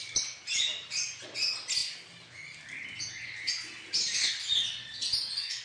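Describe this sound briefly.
A flock of small cage birds chirping and chattering continuously, with short squawks and occasional sharp clicks.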